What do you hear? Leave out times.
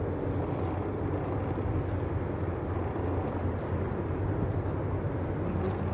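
Steady low drone of a passing Rhine inland cargo vessel's diesel engine, with a constant hum and a rushing haze of noise.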